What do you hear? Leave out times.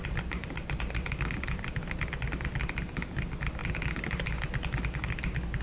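Typing on a Lofree Flow gasket-mounted low-profile keyboard with Kailh Full POM linear switches, PBT keycaps and a PC plate, built for a soft pebble-like typing sound.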